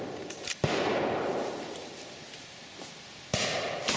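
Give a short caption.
Rifle shots fired one after another at irregular intervals, about six in all.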